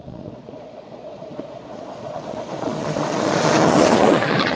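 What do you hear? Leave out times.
All-electric twin-motor off-road race car driving fast on a dirt track and passing close by.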